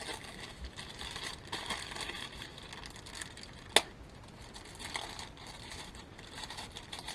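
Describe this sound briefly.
Paper packaging crinkling and rustling as it is unwrapped by hand.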